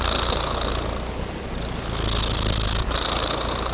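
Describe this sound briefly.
Domestic tabby cat purring close up.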